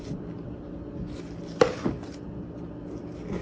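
Hands untying a satin ribbon on a small cardboard gift box on a wooden table: soft ribbon and cardboard rustles, a sharp tap about one and a half seconds in, and a few light knocks near the end.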